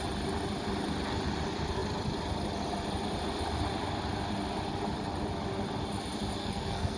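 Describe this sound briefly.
Helicopter hovering close by, its rotor beating steadily over the engine noise, with a thin high whine running throughout.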